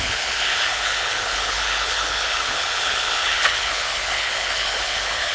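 Blow dryer running steadily with an even hiss, with one sharp click a little past halfway.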